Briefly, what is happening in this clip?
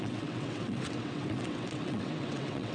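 Heavy rain pattering on a car's windshield and roof, heard from inside the moving car.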